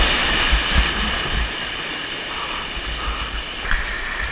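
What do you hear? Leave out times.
Whitewater rapids rushing around a kayak, heard close up from a camera on the boat, with low buffeting thumps of wind and water on the microphone.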